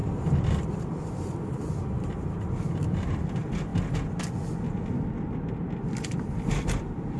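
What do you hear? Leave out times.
Kia car's engine and road noise heard from inside the cabin while driving: a steady low rumble. A few short knocks or clicks come through, the loudest late on.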